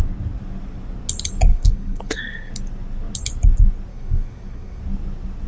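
Computer mouse clicking: a few sharp clicks in small clusters, over a faint low hum.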